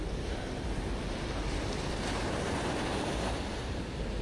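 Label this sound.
ocean waves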